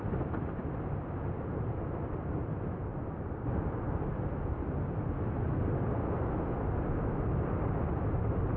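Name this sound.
volcanic eruption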